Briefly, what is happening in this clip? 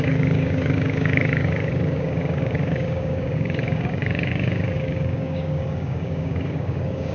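A steady low hum from a distant motor.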